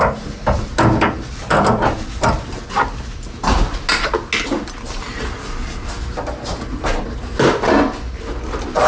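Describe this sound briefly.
Irregular clicks, knocks and scraping of hands and tools at a water heater's brass drain valve as a drain hose is fitted and a screwdriver is put to the valve.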